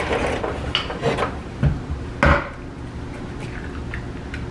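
An egg being cracked: light clicks of handling the egg carton and plastic cup, then one sharp knock about two seconds in as the shell is struck on a rim, followed by quiet handling.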